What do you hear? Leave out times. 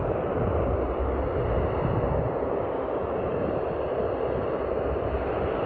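De Havilland Canada Dash 8-400's twin turboprop engines running with a steady sound, with low rumbling that comes and goes underneath.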